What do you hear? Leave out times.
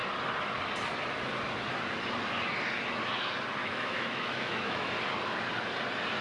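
Peppercorn A1 Pacific steam locomotive 60163 Tornado working its train as it approaches and passes. Its exhaust and running noise make a loud, steady, continuous rush that grows a little fuller as it nears.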